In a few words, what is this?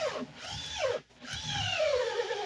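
drill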